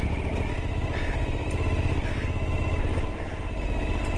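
Suzuki V-Strom 1050XT's V-twin engine running steadily under way at low speed.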